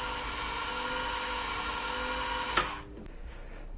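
Homemade antenna rotator, driven by a converted hand-drill motor through a gear drive, running with a steady whine during a bench test, then stopping abruptly with a click about three seconds in.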